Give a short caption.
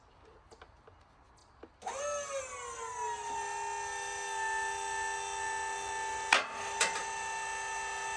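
A Bobcat Toolcat's diesel engine runs steadily with clanks and rattles.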